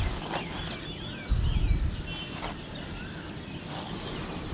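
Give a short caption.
Many small birds chirping and calling over a steady background hiss, with a few short low thumps.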